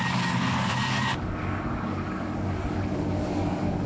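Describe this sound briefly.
Heavy farm machinery running under load, in several clips that cut abruptly from one to the next. First a New Holland FR500 forage harvester chops maize and blows it into a forage wagon. Later comes a Deutz-Fahr Agrotron 6190 tractor with its Strautmann forage wagon on the silage clamp, and a John Deere 6175R tractor pushing silage with a maize leveller.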